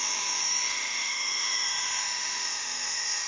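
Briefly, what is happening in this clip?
An electric motor spinning a grinding wheel with a steady whine, while a TCT (tungsten-carbide-tipped) planer blade is pressed against the side of the wheel for two long spells of harsh grinding.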